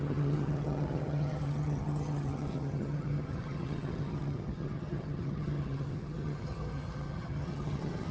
Soundscapes > Other
Supermoto Polish Championship - May 2025 - vol.3 - Racing Circuit "Slomczyn"
Recorded on TASCAM - DR-05X; Field recording on the Slomczyn racetrack near Warsaw, PL; Supermoto Championship;
bike, motorbikes, supermoto, warszawa, tor, moto, championship, smolczyn, motorcycles, racetrack